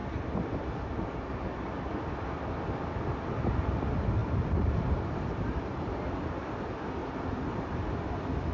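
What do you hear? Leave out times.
Vintage passenger carriage of a steam-hauled train running along the track: a steady rumble and rattle of wheels on rails, heard at the carriage's open window.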